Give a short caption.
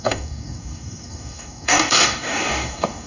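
A steady insect chorus chirring in the background.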